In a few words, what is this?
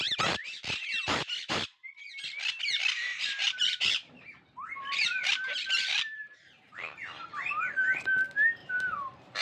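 parakeet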